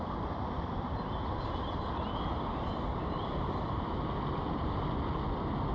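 Steady rumbling wind noise on the microphone, with a few faint bird chirps about one and a half to three seconds in.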